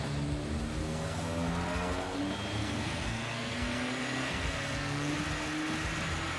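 Dodge Neon SRT-4's turbocharged 2.4-litre four-cylinder engine running hard on a chassis dyno, its pitch climbing steadily as it revs up through a dyno pull.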